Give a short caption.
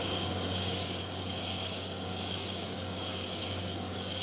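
Heavy engine lathe running steadily while its tool turns a large shaft, the cut breaking off chips.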